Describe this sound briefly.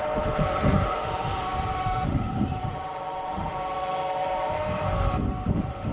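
Quarry blast warning siren sounding one steady, unwavering multi-tone blare, the alarm given before a shot is fired. Wind buffets the microphone underneath it.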